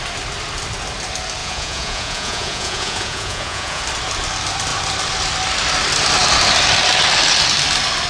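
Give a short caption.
Gauge 1 live-steam model locomotive running laps on a garden railway.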